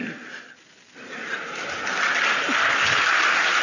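Audience applauding, starting about a second in after a brief hush and building steadily louder.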